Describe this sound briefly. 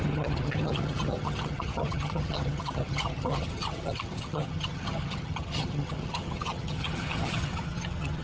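A sow and her day-old piglets moving about in straw, with many short, irregular pig sounds and clicks over a low steady hum.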